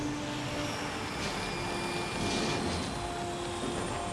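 A motorboat's engine running as the boat speeds across the water, under sustained held notes of film score.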